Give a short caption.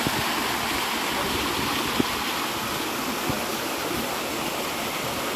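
Small waterfall pouring over sandstone ledges into a rock pool, a steady rush and splash of water.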